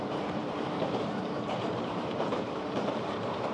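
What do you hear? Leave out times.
Electric commuter train running along the track, heard from inside the front of the car: steady wheel-and-rail running noise.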